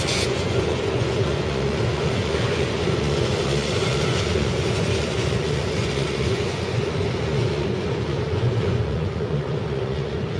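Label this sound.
freight train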